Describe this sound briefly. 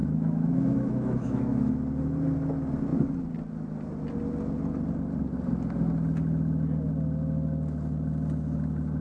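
Rally car's engine heard from inside the cabin as the car creeps forward, the revs rising and falling a little.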